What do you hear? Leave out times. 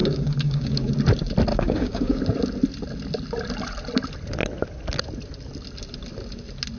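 Underwater sound as picked up by a submerged camera.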